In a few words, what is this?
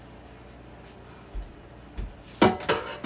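faucet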